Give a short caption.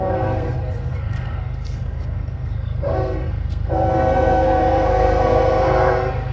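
Air horn on the lead Norfolk Southern ES44AC of a five-locomotive freight train: a long blast, a short one.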